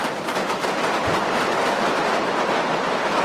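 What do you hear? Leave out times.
A fast, loud string of firecrackers going off: the traca that sets off the burning of a Fallas monument. The separate bangs run together into an almost continuous crackle.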